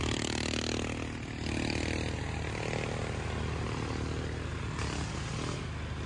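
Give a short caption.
Racing riding lawn mower's engine running hard close by, its pitch rising and falling as it is driven along a muddy trail.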